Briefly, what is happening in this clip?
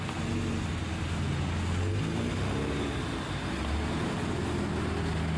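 Motor vehicle engine running with road noise.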